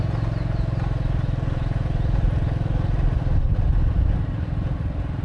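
Motorcycle engine running steadily, with a fast, even pulse.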